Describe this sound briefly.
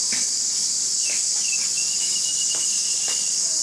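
Steady high-pitched drone of insects, crickets or cicadas, running unchanged throughout.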